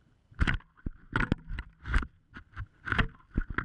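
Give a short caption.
Irregular knocks, clunks and scraping heard through an underwater GoPro housing as the camera, on a magnet-fishing rope, is jerked and dragged through the water.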